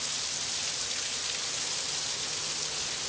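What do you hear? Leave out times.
Heavy downpour in a severe thunderstorm: a steady, even hiss of rain falling on trees, lawn and street.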